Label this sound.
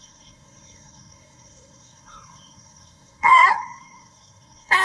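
deer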